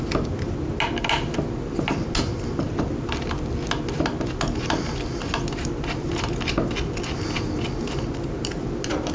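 Light metal clicks and clinks of a Phillips screwdriver turning out the screws that hold a string trimmer's carburetor, and of the loosened carburetor and screws being handled. A few sharper clicks come between about one and two and a half seconds in.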